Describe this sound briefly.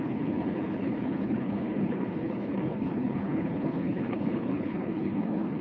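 Steady cabin noise of an Airbus A321 airliner: engine and airflow noise with faint steady tones over it, even throughout with no bumps or changes.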